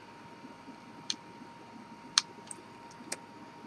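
A handful of faint, irregular clicks from fingernails picking at the edge of a thick clear acrylic sheet, working to lift its protective plastic film.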